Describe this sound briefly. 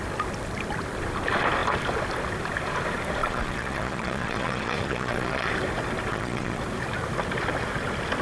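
River water flowing and lapping around rocks at the bank, a steady rush full of small gurgles.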